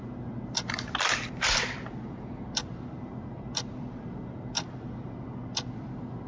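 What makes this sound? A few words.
clock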